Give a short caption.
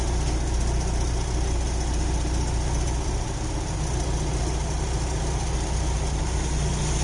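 Semi truck's diesel engine running steadily, heard from inside the cab.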